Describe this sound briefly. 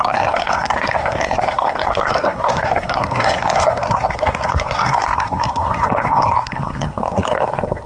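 Water sounds heard underwater. Faint clicks and crackles come first.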